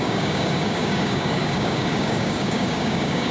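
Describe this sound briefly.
Steady cabin noise of an Embraer 190 on final approach: an even rumble of its General Electric CF34-10E turbofan engines and the rush of air past the fuselage, heard inside the cabin from a seat over the wing.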